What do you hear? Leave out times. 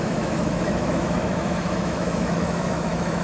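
Two diesel-electric freight locomotives, an EMD SD70ACe-T4 and a GE AC44CW, passing at the head of a train: a steady diesel engine and rail rumble.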